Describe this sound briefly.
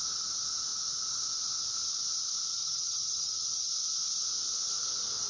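A dense chorus of Brood II periodical cicadas singing without a break. A high, hissing buzz runs over a lower, steady droning tone.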